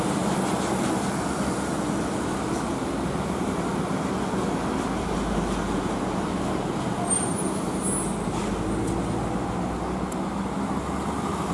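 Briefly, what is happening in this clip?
Urban road traffic at an intersection: a steady hum of running engines and tyre noise.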